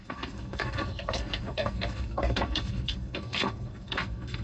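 Irregular light metallic clicks and taps as bolts are started by hand into a boat seat's metal mounting plate, over a low steady hum.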